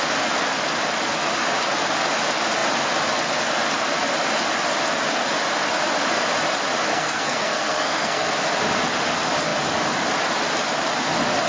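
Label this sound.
hail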